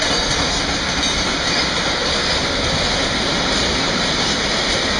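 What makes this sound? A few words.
freight train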